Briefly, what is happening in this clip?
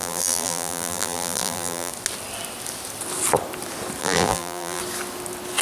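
Wood campfire crackling.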